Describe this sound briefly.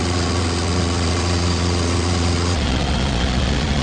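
Cessna 150's four-cylinder Continental O-200 engine and propeller droning steadily in cruise, heard from inside the cabin.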